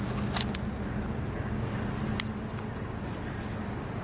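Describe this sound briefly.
Pages of a thick collaged art journal being handled and turned: paper rustling.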